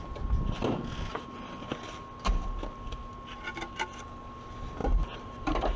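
Boards of scrap lumber tossed onto a woodpile, landing with several sharp wooden knocks and clatters a second or two apart.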